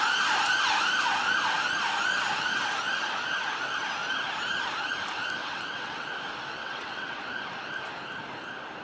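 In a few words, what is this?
ambulance siren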